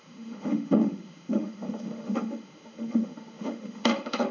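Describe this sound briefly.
Hands threading and twisting electrical wires at a pickup's tail-light opening: irregular rubbing and light knocks of wire against plastic.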